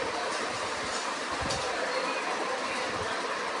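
Steady background noise: an even rumble with hiss, holding one level throughout.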